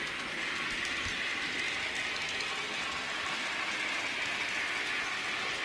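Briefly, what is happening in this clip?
TT-scale model trains running on a layout, a model steam locomotive among them.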